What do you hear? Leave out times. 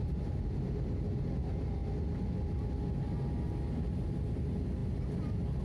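Steady airliner cabin noise inside an Airbus A320 with CFM engines: a deep, even rush of engine and airflow with a faint steady whine above it, heard on descent with the flaps extended.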